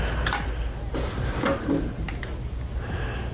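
Light clicks and taps of a steel tape measure being handled, its blade tapping against the fuselage while an opening is measured: a quick cluster at the start, then a few single clicks.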